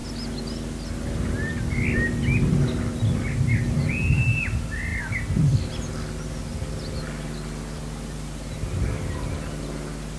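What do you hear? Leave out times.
Songbirds singing and chirping with short calls throughout, over a steady low hum, with irregular low rumbles now and then.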